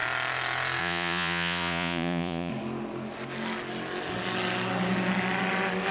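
Race car engines running at speed on the circuit, several engine notes overlapping. About three and a half seconds in, one car's note fades and another, higher note takes over.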